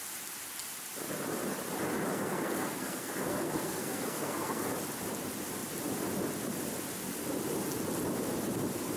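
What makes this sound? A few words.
thunderstorm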